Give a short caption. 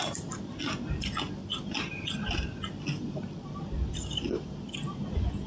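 Hard ice being bitten and chewed.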